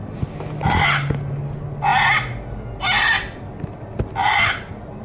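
Recorded scarlet macaw calls played from the sound box of a Wild Republic Audubon plush bird: five short squawks about a second apart.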